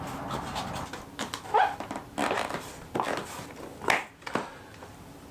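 A small bicycle wheel's tubeless tyre, with a cut-down foam insert inside, being fitted and inflated: air hissing, several short scrapes and knocks of hands on tyre and rim, and one sharp snap about four seconds in, then a fainter steady hiss.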